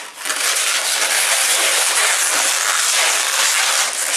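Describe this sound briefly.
Latex modelling balloons rubbing under the fingers as they are twisted and fastened: a continuous, loud, dense scratchy rubbing.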